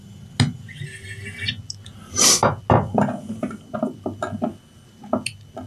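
Light knocks, taps and clicks of a laptop battery and its connector cable being handled and fitted into an open laptop chassis, with one louder knock about two and a half seconds in and a run of light taps after it.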